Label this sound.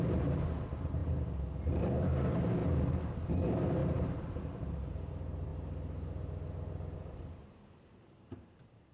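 car engine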